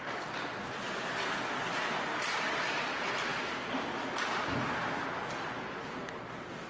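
Ice hockey play heard at rink level: a steady hiss of skates on the ice mixed with arena noise. Sharp knocks from sticks, puck and bodies come through it, the loudest about four and a half seconds in.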